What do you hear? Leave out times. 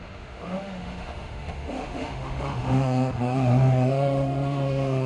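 Hillclimb competition cars accelerating hard up a mountain road. Each engine revs up and drops back at every gear change.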